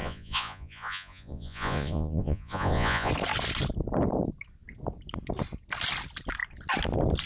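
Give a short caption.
Shallow muddy water splashing and sloshing in irregular bursts as a large fish is grabbed by hand among water weeds.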